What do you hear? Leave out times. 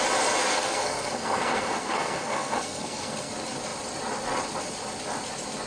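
Handheld gas-cartridge blowtorch burning with a steady rushing hiss as its flame is played over wood.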